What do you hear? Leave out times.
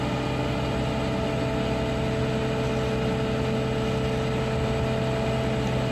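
Heavy diesel engine of a Goldhofer modular heavy-haul trailer rig running steadily with a constant hum.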